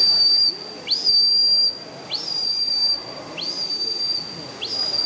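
Five loud, high whistles in a steady rhythm about one every 1.2 seconds. Each sweeps up sharply and then holds one steady note.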